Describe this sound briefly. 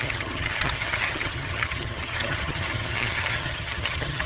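Wind buffeting the microphone while a bicycle rolls along a dirt and gravel trail: a steady low rumble with the hiss and small crunches and ticks of the tyres on the loose surface.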